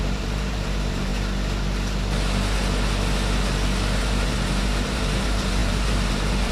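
A steady low hum with a faint hiss over it, unchanging apart from the hiss growing a little brighter about two seconds in.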